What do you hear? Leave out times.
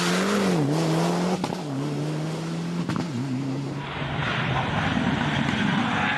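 Turbocharged four-cylinder engine of a Mitsubishi Lancer Evolution rally car driven hard on a stage. Its note rises and drops several times with gear changes and lifts off the throttle.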